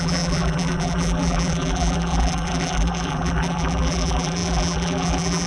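A large engine running steadily at constant speed: a low, even hum with a high whine above it.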